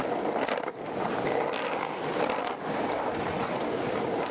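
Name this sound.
skateboard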